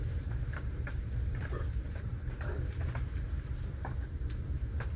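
Wood campfire crackling, with irregular sharp pops several times a second as its burning sticks are poked and shifted, over a low steady rumble.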